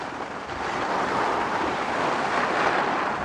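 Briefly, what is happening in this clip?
Skis sliding and scraping over packed snow, swelling and fading in repeated swishes, with wind on the microphone.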